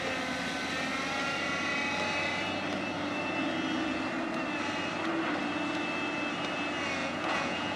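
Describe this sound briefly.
JCB crawler excavator's diesel engine running under load, with a whine that rises and falls as the boom and bucket move. A few sharp knocks come through as the bucket works the hillside.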